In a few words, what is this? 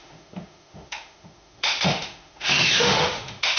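drill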